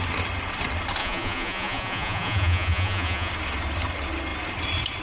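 Low engine rumble of a vehicle outside that swells for about a second midway, with two short sharp clicks, one about a second in and one near the end.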